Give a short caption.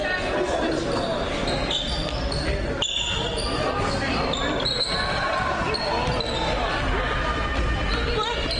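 Sounds of a basketball game in a gym: the ball bouncing on the hardwood court, sneakers squeaking in short high chirps, and players and spectators calling out, all echoing in the large hall.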